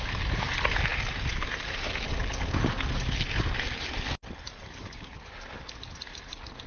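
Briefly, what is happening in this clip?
Mountain bike riding over a dirt road: wind buffeting the microphone over the rolling noise of the tyres, with frequent small clicks and rattles from the gravel.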